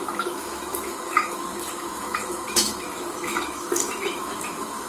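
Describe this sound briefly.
Bidet tap running a thin stream of water into the ceramic bowl, splashing steadily, with scattered small splashes and clicks.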